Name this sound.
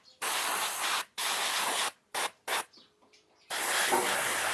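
airbrush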